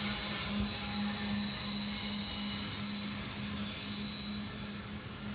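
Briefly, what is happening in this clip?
BNSF diesel-electric freight locomotive passing close and pulling away.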